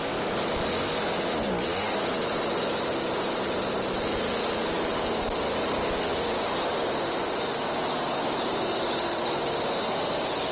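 Gas string trimmer engine with a homemade straight pipe running very loud and unmuffled, its pitch dipping and coming back briefly about one and a half seconds in.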